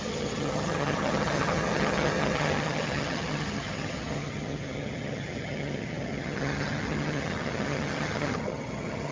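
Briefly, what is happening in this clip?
Ocean surf breaking and washing up a sandy beach.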